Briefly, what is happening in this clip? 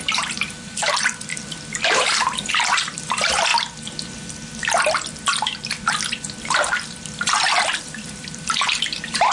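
Liquid splashing and sloshing in irregular bursts, over a faint steady hum.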